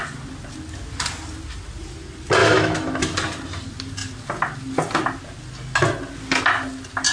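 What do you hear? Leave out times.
Raw bone-in mutton pieces set down into an aluminium cooking pot and moved off a steel tray: irregular knocks and clanks of meat and bone against metal, some ringing briefly.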